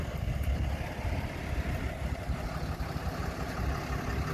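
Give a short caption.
Ram flatbed tow truck's engine idling steadily.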